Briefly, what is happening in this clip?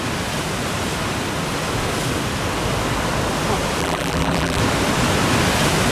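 Ocean surf.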